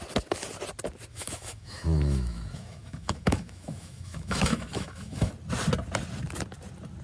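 Scattered clicks and knocks of handling and movement close to the microphone, with a short low sound rising in pitch about two seconds in.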